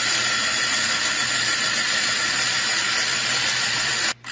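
Electric mini food chopper's motor running steadily with a whine, its blade chopping a wet mint chutney mixture. It cuts out for a moment near the end, then runs on.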